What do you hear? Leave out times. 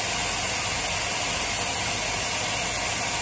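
Steady hiss of steam from a Pacific-type steam locomotive standing with steam up, swelling slightly a couple of times.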